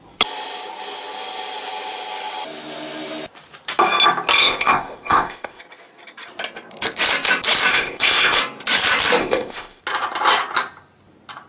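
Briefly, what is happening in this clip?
Workshop tool noises in a string of short separate bursts: rubbing and scraping of tools on material.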